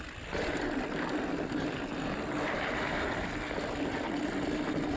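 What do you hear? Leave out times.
Mountain bike riding fast down a dirt trail: wind buffeting the action camera's microphone and knobby tyres rumbling over the dirt.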